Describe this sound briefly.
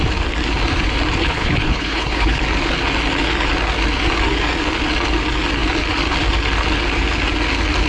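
Riding a bicycle: wind buffeting the microphone over the steady rush of the tyres rolling on the path.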